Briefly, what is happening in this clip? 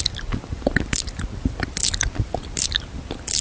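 Close-up mouth sounds made with the lips right at the microphone.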